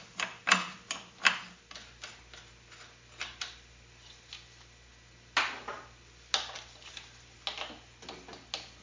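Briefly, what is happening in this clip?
Hand tools and steel parts of a 1961 Norton Manxman's front end clinking and clanking as it is dismantled.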